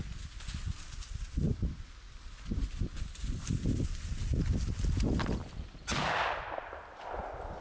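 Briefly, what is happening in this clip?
Footsteps moving through brush and dry leaves.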